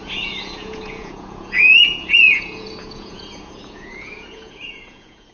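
Several forest birds calling: short rising whistles over steady low background noise, with two loud, sharp calls about half a second apart in the middle.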